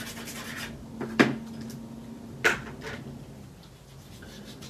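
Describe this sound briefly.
Stampin' Up! soft pastel stick rubbing across black cardstock, a faint, steady scratchy sound, with a few light knocks along the way.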